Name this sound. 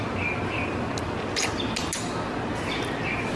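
animal call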